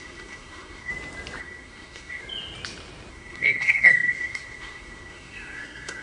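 A group of crimson rosellas calling: scattered whistled notes and short sharp chips, with a louder cluster of notes about four seconds in and a longer, slightly falling whistle near the end.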